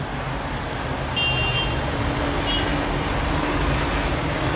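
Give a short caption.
Road traffic noise at a junction.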